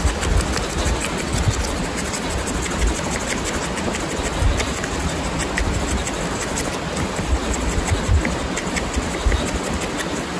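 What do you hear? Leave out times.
ESEE CR 2.5 knife blade shaving thin curls off a stick of dead wood to make a feather stick: faint, repeated scraping strokes.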